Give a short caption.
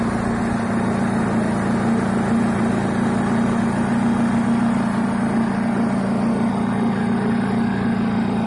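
Electric concrete needle vibrator running: its motor drives a flexible shaft to a poker that compacts fresh concrete among the reinforcement bars. A steady, loud mechanical hum with a strong low tone.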